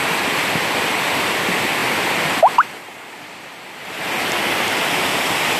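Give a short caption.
Steady rushing of a forest stream running high and muddy after rain.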